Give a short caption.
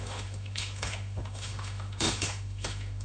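Pot and utensil handling while blanching Swiss chard: a few soft knocks.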